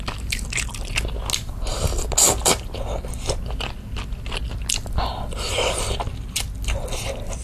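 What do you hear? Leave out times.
A person chewing and biting tender braised chicken close to the microphone.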